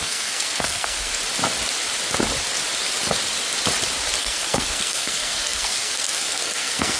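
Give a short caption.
Heavy summer rain shower falling in a forest: a steady hiss of rain with scattered irregular taps and knocks.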